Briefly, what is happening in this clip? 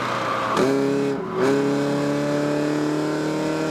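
Small stock race car's engine under load, heard from inside the cabin.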